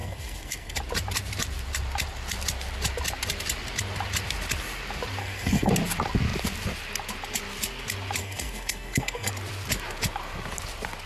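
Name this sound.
knife whittling wood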